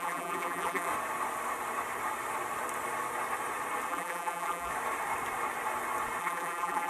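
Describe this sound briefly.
Bachellier V air injector and mixer running steadily: a constant mechanical hum over churning, bubbling water.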